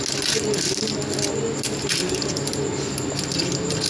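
Aluminium foil crinkling and crackling in short irregular bursts as it is peeled away from a hot, freshly cooked lava cake.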